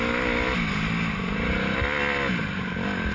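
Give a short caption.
Motocross bike engine heard from on board, revving up and falling back again and again as the rider accelerates, shifts and rolls off around a dirt track. Late on, two sharp knocks come close together.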